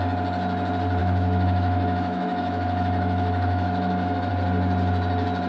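Milling machine running, its rotating cutter machining the face of a model locomotive's cylinder block: a steady whine over a low hum that dips briefly now and then.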